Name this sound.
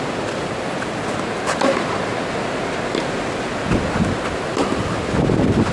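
tennis racket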